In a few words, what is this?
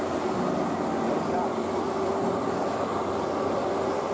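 truck engine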